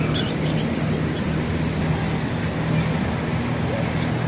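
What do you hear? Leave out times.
Insects chirping in a fast, even, high-pitched pulse that never stops.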